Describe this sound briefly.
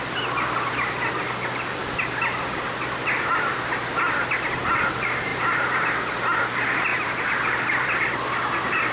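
A flock of crows cawing, many voices overlapping in a faint, continuous chatter of short caws.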